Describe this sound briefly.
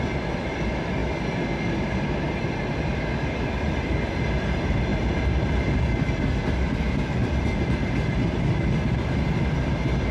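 Freight train of open-top wagons rolling past close by: a steady rumble and rattle of steel wheels on the rails, with a faint high ringing over it.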